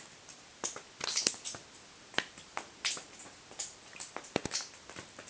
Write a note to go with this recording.
Water falling in a cement mine tunnel. Because of a collapsed part, it's now a dead end tunnel.